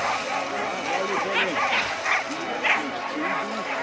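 Sled dogs barking and yipping, several calls overlapping in quick succession, with people's voices mixed in.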